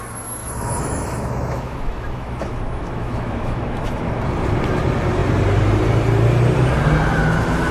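City bus engine running as a bus pulls into the stop, a low drone that grows louder to a peak about two-thirds of the way through and eases off slightly near the end.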